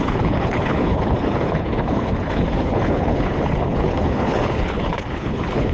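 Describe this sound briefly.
Wind rushing over the microphone of a camera on a mountain bike descending a rough downhill trail, with the steady rumble of the tyres and frame over dirt and rock and a few light knocks.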